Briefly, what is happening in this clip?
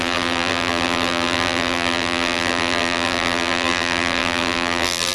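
Motor-driven homemade bench circular saw ripping a coconut-wood log lengthwise, the motor running steadily under load.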